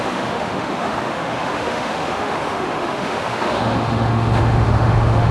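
Outdoor ambience: a steady rushing noise like wind, with a low hum underneath. About three and a half seconds in, a deeper and louder low rumble joins it.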